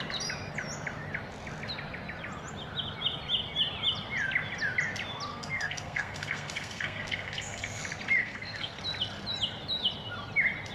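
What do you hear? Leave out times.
Songbirds singing.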